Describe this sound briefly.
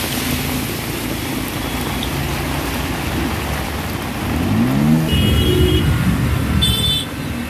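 Road traffic driving through floodwater: car and motorbike engines running with a steady wash of water.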